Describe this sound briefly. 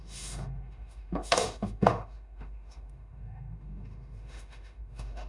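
Cardboard product box being handled and opened by gloved hands: scattered taps, scrapes and paperboard rustles.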